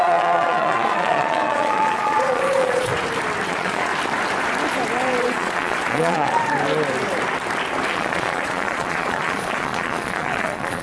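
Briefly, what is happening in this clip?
Audience clapping and cheering, starting suddenly and holding steady.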